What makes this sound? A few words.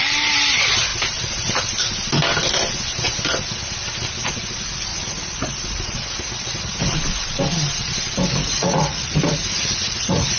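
pepper mill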